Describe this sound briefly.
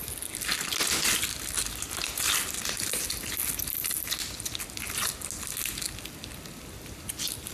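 Clear slime studded with plastic pearl beads being squeezed and stretched by hand: irregular soft crackles, sticky pops and squishes.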